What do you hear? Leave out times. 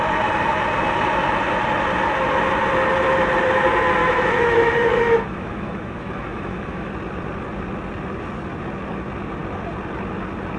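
Heavy equipment's diesel engine running steadily.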